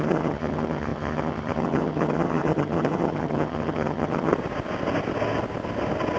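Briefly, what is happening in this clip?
Suzuki Bandit 1250 motorcycle's inline-four engine running under way through bends, its pitch rising and falling with the throttle, heavily mixed with wind rushing over the microphone.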